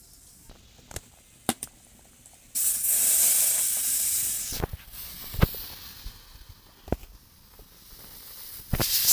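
Thin rice-and-palm batter poured onto a hot, oiled iron tawa hisses loudly for about two seconds, starting about two and a half seconds in, then settles into a quieter sizzle. Sharp clicks of the metal ladle against the bowl and griddle come before and after. A second loud hiss comes near the end, while the griddle is lifted by its handles and swirled.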